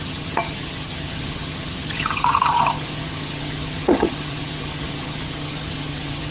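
Liquid poured briefly into a drinking glass, followed a little over a second later by a sharp double knock, with a faint click before and a steady low hum throughout.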